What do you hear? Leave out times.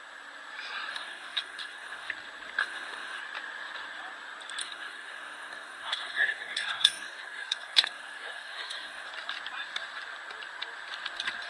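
Footsteps crunching through snow-covered branches and brush.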